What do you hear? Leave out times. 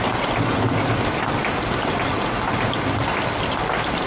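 Summer rain falling steadily.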